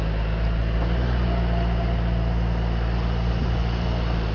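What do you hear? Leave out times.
Jeep Wrangler JK's diesel engine running under load while towing a caravan through soft sand.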